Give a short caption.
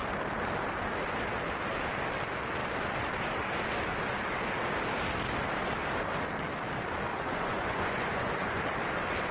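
Steady rush of air and propeller noise heard through the onboard camera of an RC FPV plane cruising in flight.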